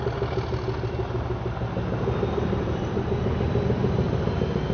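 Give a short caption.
A Rail Head Treatment Train hauled by British Rail Class 37 diesel-electric locomotives, with English Electric V12 engines, running past with its tank wagons.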